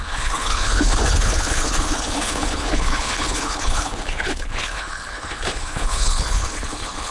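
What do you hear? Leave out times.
Homemade RC model jeep driving over a dirt path: its high-speed electric gear motors whirring and its wheels scraping and crunching over the dirt.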